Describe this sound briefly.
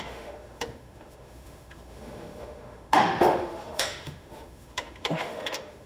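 Hand ratchet clicking as a socket backs out a factory tow-hook bolt.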